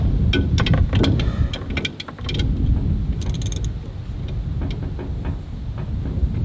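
Ratchet wrench clicking and metal clinking on the bolts of a brush hog's slip clutch as they are loosened and tightened, in irregular bursts that are busiest in the first half.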